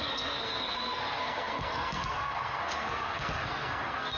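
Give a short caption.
A volleyball bouncing on a hardwood gym floor and being struck, in scattered sharp thuds that echo in a large gymnasium, over steady chatter from players and spectators.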